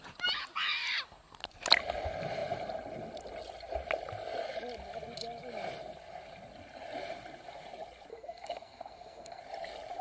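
Voices above the water for about the first second, then a sharp splash near two seconds as the camera goes under the pool surface. After that, a steady, muffled underwater noise of swimming-pool water heard through the submerged camera.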